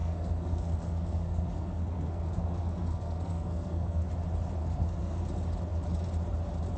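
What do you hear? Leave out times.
Steady low rumble of a moving vehicle heard from inside the cabin.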